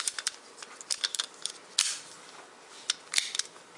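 Sharp clicks and light knocks from a Ruger LCP .380 pistol being turned over in the hand, in small clusters, the loudest about two seconds in.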